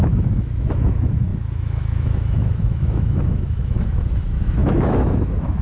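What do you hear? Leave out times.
Motorcycle engine running steadily on the move, under wind buffeting the microphone.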